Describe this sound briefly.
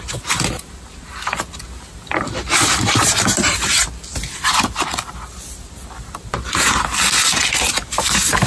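Paper pages of a workbook being handled and turned: faint, irregular rustling and rubbing of paper on a desk.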